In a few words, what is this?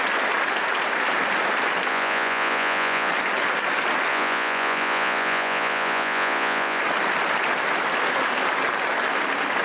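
applause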